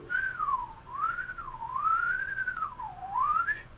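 A man whistling a short wavering tune, the pitch sliding up and down in a few smooth arcs and ending on a rise. An acoustic guitar chord stops just before the whistling starts.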